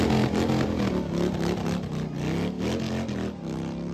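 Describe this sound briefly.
Passing traffic.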